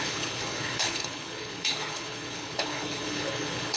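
Metal spatula clicking against the nonstick pan and plate as toasted bread slices are lifted off: four sharp taps, roughly a second apart, over a faint steady sizzle from the hot pan.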